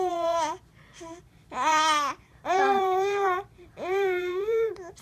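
A young baby cooing and babbling in long, high-pitched, vowel-like coos. There are four main coos, each under a second long, with short pauses between.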